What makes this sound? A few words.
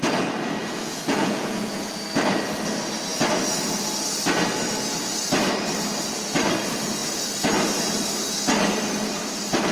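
pile driver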